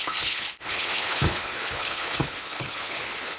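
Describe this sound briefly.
Onions and tomatoes sautéing in hot oil in a frying pan: a steady sizzle with sharp clicks and scrapes of stirring. The sound breaks off briefly several times.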